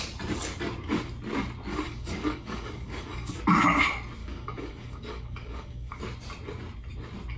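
Crunching and chewing of the black Paqui One Chip Challenge chip, close and irregular, busiest in the first half. About three and a half seconds in comes a brief louder throat noise.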